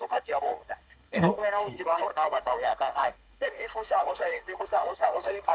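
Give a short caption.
Speech only: interview talk in a thin, radio-broadcast sound with little bass, broken by two short pauses.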